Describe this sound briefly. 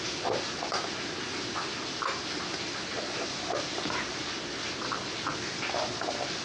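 Spoon knocking and scraping inside a metal pot as soup is scooped out: a scattering of short, irregular clicks and taps.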